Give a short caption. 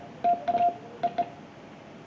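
Morse code sidetone, a single tone of about 700 Hz keyed rapidly on and off by a Begali Sculpture single-lever paddle at high speed, 40 to 60 words per minute. It comes in four sending runs separated by short pauses, and the speed rises from run to run.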